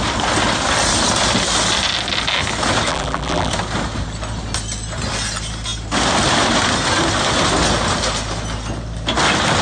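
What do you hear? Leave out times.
A Hyundai hydraulic excavator running while its grapple tears apart a wooden cabin: four long bouts of loud crashing and splintering of wood and corrugated sheeting over the steady hum of its engine.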